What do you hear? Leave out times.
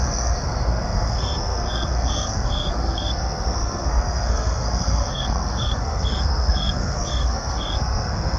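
Crickets and other grass insects calling.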